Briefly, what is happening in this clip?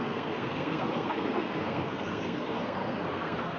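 River rushing steadily over rocks.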